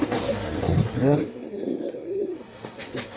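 Domestic pigeons cooing, several low warbling coos repeating and overlapping.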